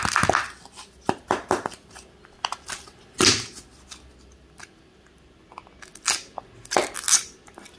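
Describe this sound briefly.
Thin plastic wrapper and film seal of a Kinder Joy-style chocolate egg pack being peeled and torn open by hand, in short crinkling, tearing bursts with pauses between them.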